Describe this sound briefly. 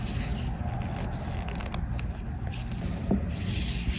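Hands rubbing and turning a crocheted yarn cover fitted on an AirPods case: soft, steady rubbing and rustling.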